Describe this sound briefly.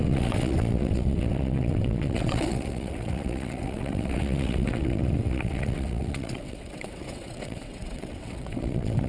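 Mountain bike running fast down a dirt singletrack.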